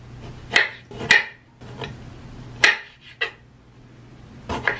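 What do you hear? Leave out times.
Chef's knife cutting red plums on a wooden cutting board.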